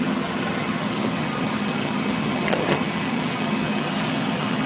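Steady low mechanical hum over outdoor background noise, with a faint knock about three seconds in.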